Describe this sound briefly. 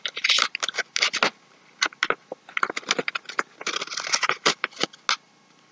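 Paper being folded and creased by hand into an origami box: irregular crinkling and rustling with sharp crackles, coming in clusters with short pauses between.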